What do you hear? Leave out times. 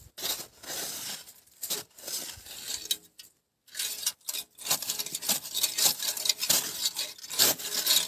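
Shovel digging into dry, sandy desert soil to open a burrow: repeated irregular scrapes with short pauses between them.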